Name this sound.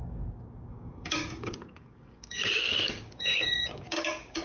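ratchet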